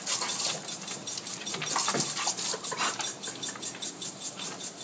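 Lawn sprinkler spraying water, with a rapid, even ticking of several ticks a second over the hiss and patter of the spray.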